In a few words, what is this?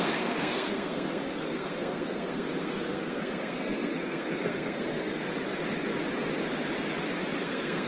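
ocean waves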